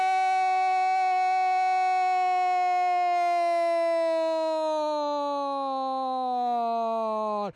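Football commentator's long, drawn-out shout of "¡Gol!" calling a goal: one loud, held note lasting nearly eight seconds that sags in pitch over its last few seconds before he breaks off to breathe.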